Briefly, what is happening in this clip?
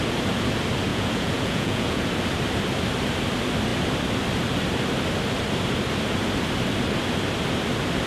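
Water pouring over a stepped rock waterfall into a shallow creek: a steady, unchanging rush.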